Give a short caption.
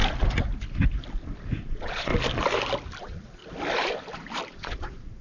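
Sea water splashing and sloshing against a small fishing boat's hull.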